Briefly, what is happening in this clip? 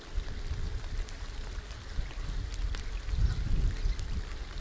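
Steady rain falling on shallow open water, with scattered sharp drop ticks close to the microphone and a low rumble underneath.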